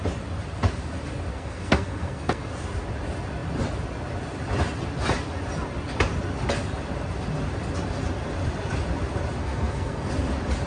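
Passenger train running along the track: a steady low rumble broken by sharp clacks of the wheels at uneven intervals.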